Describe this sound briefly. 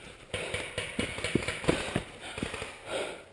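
Paintball markers firing.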